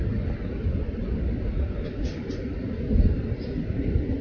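Low, steady rumble of a Boeing 747-400 freighter's four jet engines on final approach, swelling briefly about three seconds in.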